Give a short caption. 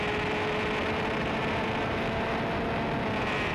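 Formula Speed 2.0 single-seater race car's engine heard onboard under hard acceleration.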